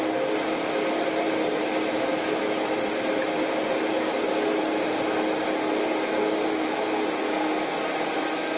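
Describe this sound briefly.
Countertop blender blending a quart of liquid mixture. After two clicks.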